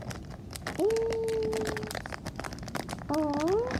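Small plastic toy bags crinkling and crackling as the toys are unwrapped. About a second in comes a held wordless vocal sound, and near the end a shorter one that rises in pitch.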